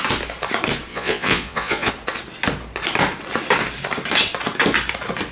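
Playing cards being shuffled and dealt onto a felt-covered table: a run of soft, irregular card snaps and slaps, a few each second.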